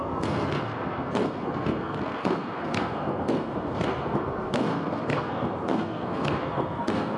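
Aerial firework shells bursting in a steady barrage, about two bangs a second, over a background din of voices.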